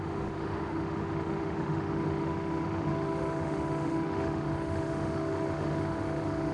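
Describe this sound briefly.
Mini excavator's diesel engine running steadily, heard from the operator's seat while the bucket grades the trail, with a higher tone that comes and goes over the steady drone.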